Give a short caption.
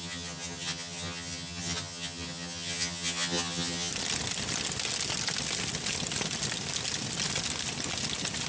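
Wood fire burning in a fireplace: a steady hiss of flames with frequent sharp crackles and pops from the burning logs.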